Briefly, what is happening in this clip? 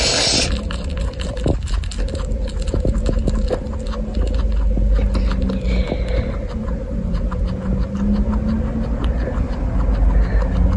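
Guinea pig chewing a hand-held leaf of greens in quick small crunches.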